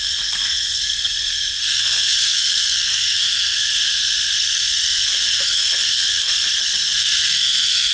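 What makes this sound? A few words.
insects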